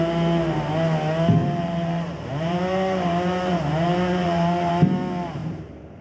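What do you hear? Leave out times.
Gas chainsaw cutting into a standing tree trunk, the engine pitch wavering up and down as the chain bites into the wood.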